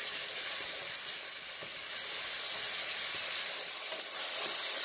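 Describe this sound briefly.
Food sizzling in hot oil in a pan while being stirred, a steady frying hiss with small scraping clicks.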